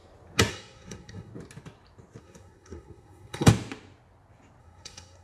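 Metal lid latch of an aluminum motorcycle pannier being worked by hand to close the case: two loud clacks, about half a second in and about three and a half seconds in, with lighter clicks and rattles between.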